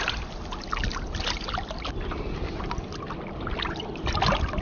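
A hooked fish splashing at the water's surface beside a boat: irregular splashes and drips, with a louder flurry of splashing near the end.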